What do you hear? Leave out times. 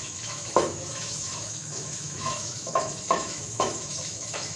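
Cumin seeds sizzling in hot oil in a nonstick wok, a steady hiss.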